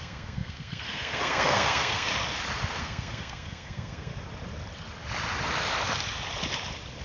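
Small waves breaking and washing up a sandy beach, the surf swelling twice, with a low wind rumble on the microphone underneath.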